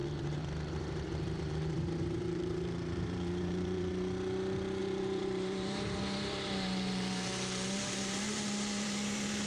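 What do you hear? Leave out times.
Ford 8210 light-limited super stock pulling tractor's diesel engine at full power, pulling the sled.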